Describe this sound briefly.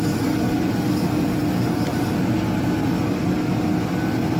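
Diesel engine of a JCB 4CX backhoe loader running steadily while the machine drives along, heard from inside the cab, with a whine that slowly rises and falls in pitch.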